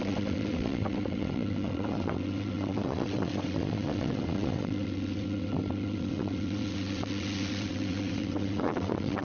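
Wooden fishing boat's engine running with a steady drone while under way, with the bow wave rushing and splashing along the hull.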